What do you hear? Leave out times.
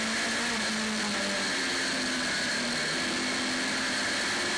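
Saloon stock car's engine heard from inside the cabin while racing.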